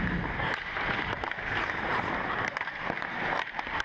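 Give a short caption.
Rushing wind and motion noise on a hockey player's worn action camera as he skates, with skate blades scraping the ice and scattered sharp clicks.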